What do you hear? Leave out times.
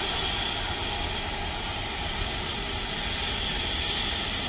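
Boeing 737-800's CFM56-7B turbofan engines running as the airliner rolls along the runway after landing: a steady jet rush with a high whine held over it.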